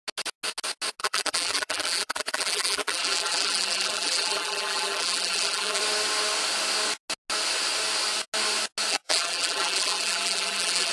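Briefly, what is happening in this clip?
Countertop blender running at speed, puréeing butternut squash soup.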